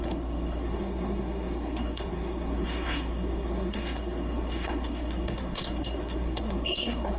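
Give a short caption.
Scattered small clicks and clatters of alligator clip leads and plastic AA battery holders being handled and clipped together, over a steady low electrical hum.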